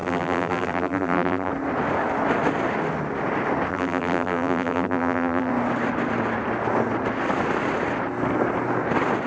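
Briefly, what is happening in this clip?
Wind rushing over a motorcycle rider's helmet-mounted microphone, with the bike's engine underneath, at about 80 km/h and played at quarter speed. The noise is a deep, smeared rush, and faint drawn-out engine tones slowly sink in pitch.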